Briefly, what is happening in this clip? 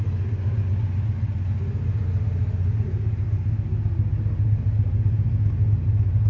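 1958 Sunbeam Rapier's four-cylinder engine idling steadily, a low even rumble.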